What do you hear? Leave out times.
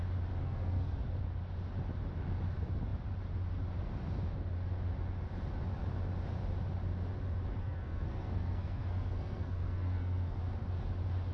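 Pilot boat's engines running steadily at cruising speed, a constant low drone, with wind buffeting the microphone and water rushing past the hull.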